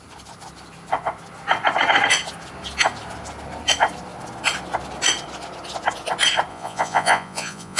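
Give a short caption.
Metal fork mashing ripe bananas on a ceramic plate: irregular clicks of the tines against the plate.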